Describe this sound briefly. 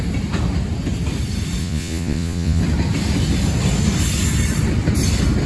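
Norfolk Southern freight train's flatcars rolling past: a steady low rumble and rattle of steel wheels on rail.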